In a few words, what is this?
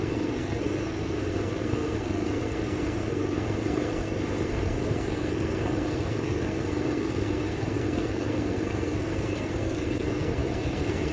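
power tool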